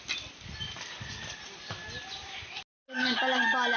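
A rooster crowing. The sound drops out completely a little under three seconds in, then comes back much louder with held, wavering tones.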